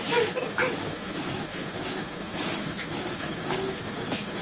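An insect chirping in a steady rhythm: short, high-pitched chirps repeating a little under twice a second.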